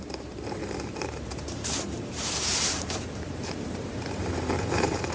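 A pen scratching across paper in short drawing strokes, loudest about two and a half to three seconds in.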